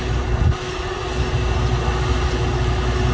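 Farm tractor engine running with a steady low drone as it pulls a tillage implement across the field, with a brief thump about half a second in.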